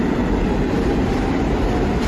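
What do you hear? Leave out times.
New York City subway train running through the station.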